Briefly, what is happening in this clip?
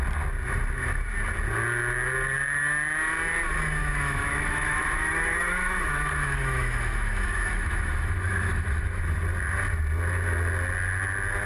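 Onboard sound of a Rotax Max 125 cc two-stroke kart engine at racing speed. The revs rise and fall through a run of corners.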